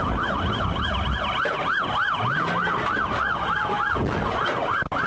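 Police siren on a fast yelp: a rising-and-falling wail about four times a second, with engine and road rumble underneath. It drops out for an instant about four and a half seconds in.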